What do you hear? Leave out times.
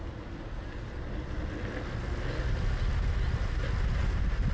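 Wind rumbling over the microphone of a camera moving along a paved bike path.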